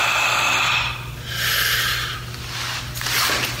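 A man breathing out hard through the pain of a foam-roller calf massage: a long exhale that fades over about a second and a half, then a second, shorter breath near the middle.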